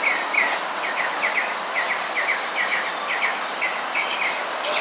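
A bird chirping over and over, faint, about three short falling chirps a second, over a steady background hiss.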